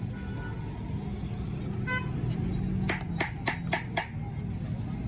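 Busy street-bazaar background rumble with a short vehicle horn toot about two seconds in, then five sharp knocks in quick succession, a little over three a second.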